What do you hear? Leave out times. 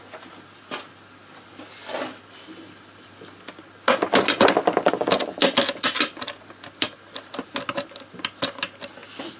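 Metal tools and engine parts being handled on a workbench: rapid runs of metallic clicking and clattering in several bursts.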